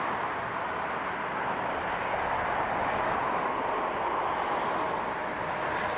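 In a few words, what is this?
jet airliner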